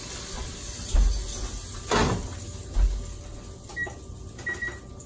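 Cookware being handled: a few knocks and thumps, the loudest a sharp clack about two seconds in. Near the end an electric range's control panel beeps twice, briefly.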